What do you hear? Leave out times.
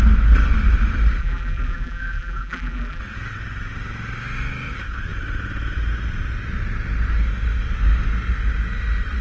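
Honda Africa Twin CRF1000 motorcycle on the move in the rain.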